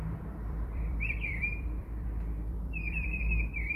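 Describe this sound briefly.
Birds chirping.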